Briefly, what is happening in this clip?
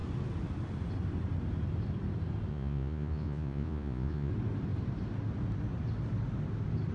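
Steady low rumble of road traffic in a city street, with no voices over it.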